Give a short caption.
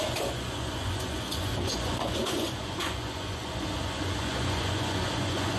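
A steady kitchen hum.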